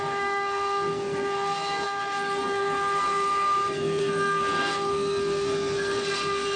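Metal CNC router's spindle running with a steady high whine and a ladder of overtones over a rough cutting noise as the tool mills a metal block. The whine breaks off briefly near the end under a short rush of noise.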